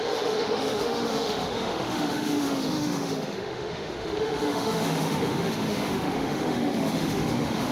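Super late model stock cars' V8 race engines running around a short oval track, the pitch of the engines dropping as groups of cars pass by and pull away, twice.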